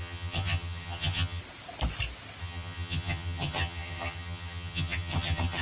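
Push buttons on a BT Viscount telephone's keypad being pressed one after another to dial a number, giving a string of short plastic clicks in small groups with brief pauses between them.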